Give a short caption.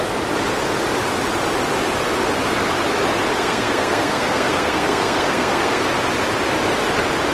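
The Gray Wolf River rushing: a steady, even roar of fast-flowing water.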